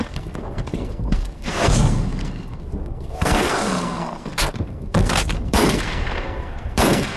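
Battle gunfire: volleys of rifle and machine-gun shots, with a loud explosion about one and a half seconds in and scattered sharp shots after it.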